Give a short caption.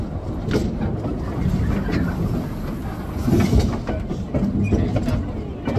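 Small steam locomotive running along the track: a steady rumble and rattle of wheels and running gear on the rails, with scattered sharp clicks and clacks.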